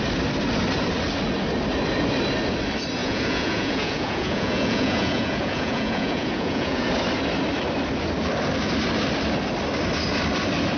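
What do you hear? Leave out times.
Freight train cars rolling past close by at a steady speed: a continuous rumble of steel wheels clicking over the rails.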